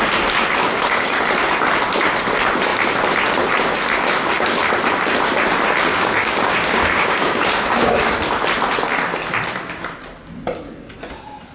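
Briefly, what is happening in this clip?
A small audience of a few dozen people applauding.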